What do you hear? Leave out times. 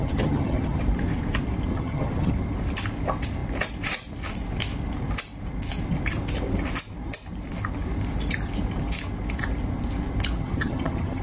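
Close-up mukbang eating of spicy braised carp: wet chewing, lip smacks and small mouth clicks, many short sounds in a row over a steady low hum.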